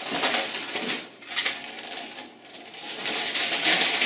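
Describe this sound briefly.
Latex 260 modelling balloons squeaking and rubbing against each other as they are twisted and tied together by hand.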